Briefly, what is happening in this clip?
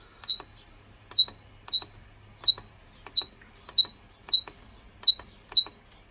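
Pertronic F100A fire alarm control panel's keypad beeping at each press of its increment key.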